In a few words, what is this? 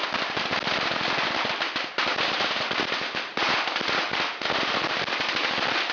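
fireworks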